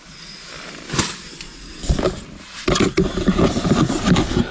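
Handling noise: rustling, bumping and brushing as a man shifts about inside a tent and moves the camera, getting busier in the second half.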